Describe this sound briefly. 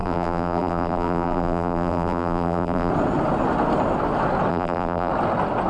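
Shay geared steam locomotives working hard up a grade, pulling a passing passenger train.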